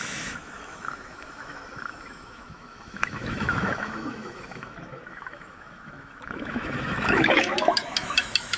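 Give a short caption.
Scuba regulator breathing heard underwater.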